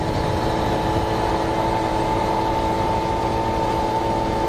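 Honda Monkey's 50 cc four-stroke single-cylinder engine running at a steady cruising speed, its pitch unchanging, with rumbling wind noise on the microphone.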